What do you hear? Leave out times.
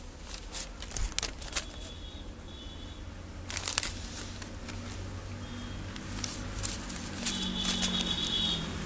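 Handling noise on a wired earphone microphone: rustling and scattered crackling clicks as the cable rubs against clothing.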